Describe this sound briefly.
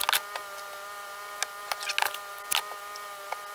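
Bricklaying with a steel trowel: irregular short scrapes, taps and clicks of the trowel and bricks on mortar.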